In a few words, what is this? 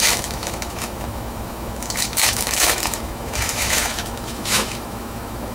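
foil wrapper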